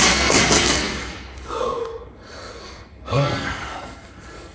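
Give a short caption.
A weightlifter breathing hard.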